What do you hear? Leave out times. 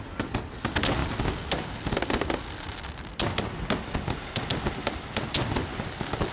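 Fireworks finale barrage: aerial shells bursting in rapid, overlapping succession, a constant run of booms and sharp cracks over a deep rumble.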